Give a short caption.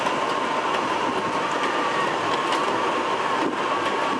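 R62A subway train running steadily at speed on elevated track, heard from inside the car: wheels on rail and running gear with a constant high tone over the rumble.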